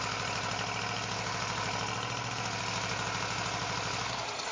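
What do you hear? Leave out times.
Heavy off-road truck's diesel engine working hard while it is stuck in sand.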